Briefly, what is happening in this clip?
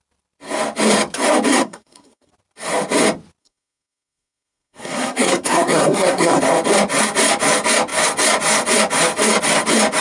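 Brass-backed dovetail saw cutting a dovetail by hand. A few short strokes come in separate bursts as the kerf is started on the knife line.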